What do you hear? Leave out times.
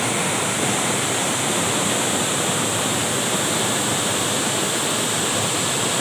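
Waterfall pouring and splashing into a plunge pool: a steady rushing of water.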